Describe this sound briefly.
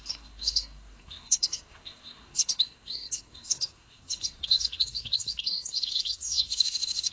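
Caged European goldfinch and canary singing: a fast twittering run of chirps, trills and buzzy notes that comes in busy bursts with short breaks between.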